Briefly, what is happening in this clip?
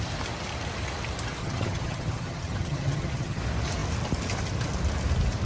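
Steady rain falling.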